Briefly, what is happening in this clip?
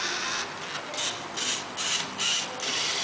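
LEGO Mindstorms NXT servo motors whirring through their plastic gears as a Rubik's cube solving robot moves its light-sensor arm and turns the cube while scanning the faces.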